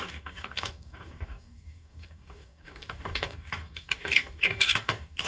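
Hands unwinding a small photo eye sensor's thin wires and handling the plastic door housing: light scattered clicks and rustles, with a few sharper clicks near the end.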